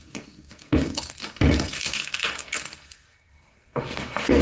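Plastic wrapping on a toilet seat crinkling and rustling as it is handled, in a busy run of rustles; the sound drops out completely for about a second near the end.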